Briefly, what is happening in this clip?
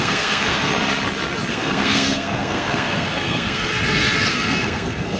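RC scale model of an AS 332M1 Super Puma helicopter flying overhead: steady rotor noise with a high motor whine, which includes its separate tail-rotor motor, swelling and easing a few times as it turns.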